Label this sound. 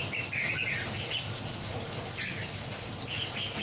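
insects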